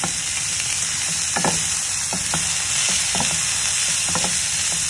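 Sliced vegetables sizzling in hot oil on a grill pan, a steady hiss, while a wooden spatula stirs them, knocking and scraping against the pan in a scatter of short knocks.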